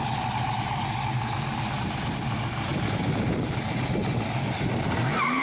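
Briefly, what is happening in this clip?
Performance-built 426 Hemi V8 with dual Flowmaster exhaust, running loud as the car drives away, starting suddenly.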